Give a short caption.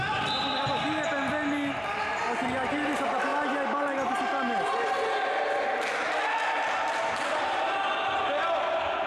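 Basketball game in a reverberant gym: players' voices and shouts over a bouncing ball.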